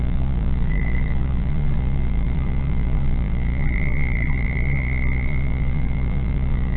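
A high thin trilling call from a night-calling animal, swelling briefly about half a second in, longest from about three and a half to five and a half seconds in, and briefly again near the end, over a steady low electrical hum.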